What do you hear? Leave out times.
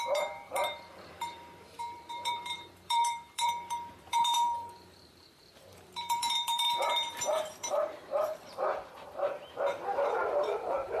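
Tibetan Mastiffs moving about with a small bell jingling in short rings and a chain clinking.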